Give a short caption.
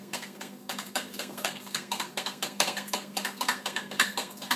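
Rapid clicking and tapping of hand-mixing in a bowl, a utensil knocking against the bowl as the Crisco, sugar and water mixture is beaten for akutaq.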